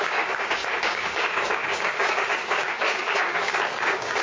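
A small class of students applauding, many hands clapping at once without a break.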